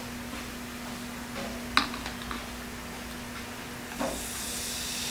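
A few light knocks as a plastic cup is handled. Then, from about three and a half seconds in, Coca-Cola is poured from a bottle into the plastic cup and fizzes with a steady hiss.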